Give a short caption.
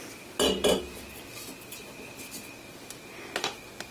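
Sheet-metal jet-engine combustor can being picked up and turned over on a steel workbench.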